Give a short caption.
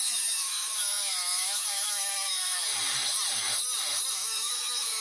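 Milwaukee M12 Fuel 3-inch brushless cut-off tool running at high speed, its cut-off disc cutting through a 3/8-inch metal bar held in a vise. The whine dips in pitch several times as the disc bites under load.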